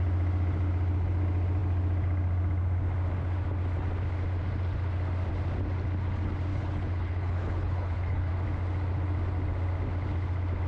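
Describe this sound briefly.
Working fishing boat's engine running steadily under way, a constant low drone, with the rush and splash of water along the hull.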